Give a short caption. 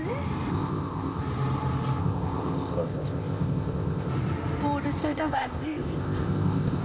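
Steady low rumble of a car's engine and tyres heard from inside the moving car, with women's voices chatting now and then over it.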